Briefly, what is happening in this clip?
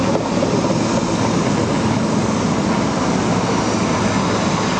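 VH-3D Sea King twin-turbine helicopter (Marine One) approaching to land, its rotor and turbine noise steady throughout.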